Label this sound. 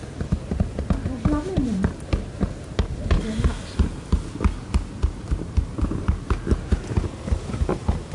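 voice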